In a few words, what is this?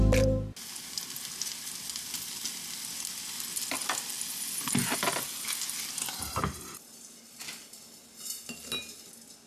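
frying pan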